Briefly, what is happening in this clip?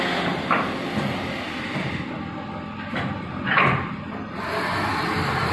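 CNC automatic-feeding wood lathe cutting a wooden blank, a steady rasping noise.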